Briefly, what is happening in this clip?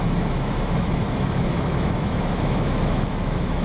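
Inside the cabin of a BMW E46 330Ci with a 3.0-litre straight-six, at steady autobahn speed: a constant low engine drone mixed with road and wind noise, with no gear changes or changes in pitch.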